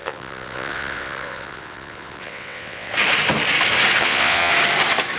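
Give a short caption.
Honda Civic engine revving as the car pulls away on icy snow, with the hiss of its tyres slipping on the ice.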